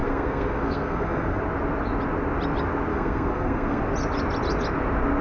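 Small birds chirping in short high notes, with a quick run of six or seven chirps about four seconds in, over a steady low rumble of distant airport noise.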